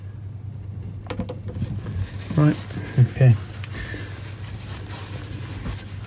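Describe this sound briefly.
A cloth rubbed over a sheet of card freshly coated with glue stick: a faint scuffing hiss, with a couple of light knocks before it.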